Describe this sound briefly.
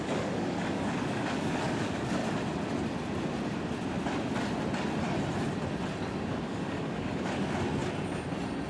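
A freight train of covered hopper cars rolling past close by: a steady, loud rumble and rattle of wheels on rail with scattered clicks.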